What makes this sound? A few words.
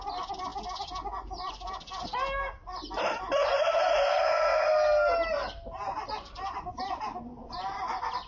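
chicken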